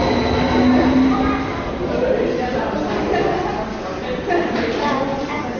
Zugankunft Grellingen - Zugankunft Grellingen
Zugankunft in Grellingen im Laufental, Birs